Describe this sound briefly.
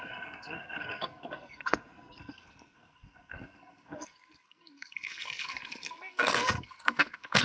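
Water sloshing and gurgling in irregular surges around an underwater camera as a shrimp net is pushed through shallow sea water over a sandy bottom.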